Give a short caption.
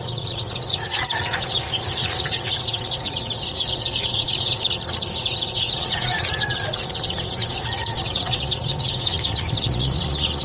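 Many newly hatched chicks of upgraded native chickens peeping constantly in a dense high chorus, with a few knocks as they are handled in the wooden hatcher tray.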